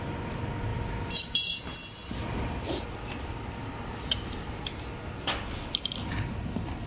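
Metal hand tools and small scooter parts clinking and tapping: a quick run of ringing metallic clinks about a second in, then scattered light clicks and taps as the parts are handled.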